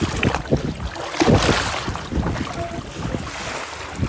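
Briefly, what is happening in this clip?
Water splashing and sloshing against a small boat's hull as a fishing net laden with jellyfish is hauled up by hand.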